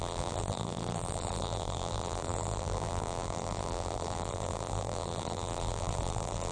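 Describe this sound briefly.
Outdoor ambience.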